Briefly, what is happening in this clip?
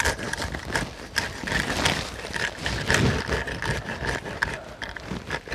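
Spruce boughs being pulled and broken off a fallen spruce by hand: needles rustling and twigs scraping and cracking in quick, irregular bursts.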